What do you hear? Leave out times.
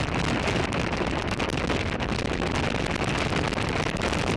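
Motorcycle riding at steady road speed: a steady rush of wind over a helmet-mounted microphone, with the engine and road noise underneath.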